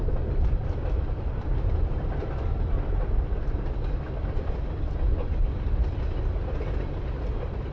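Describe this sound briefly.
Freight train cars rolling past at a distance: a steady low rumble with irregular sharp clicks of wheels over the rail joints.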